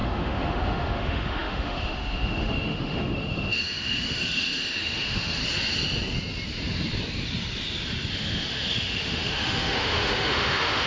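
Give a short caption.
F-16 fighter jet engines.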